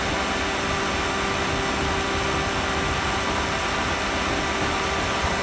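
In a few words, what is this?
robot vacuum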